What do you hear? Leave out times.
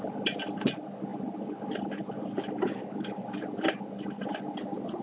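Sulphur-crested cockatoo drinking from an aluminium drink can, its beak clicking and tapping against the metal many times.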